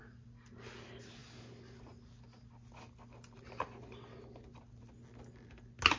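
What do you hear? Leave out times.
Hands handling a plastic fashion doll and fitting a small plastic choker onto it: faint rustling and light plastic clicks.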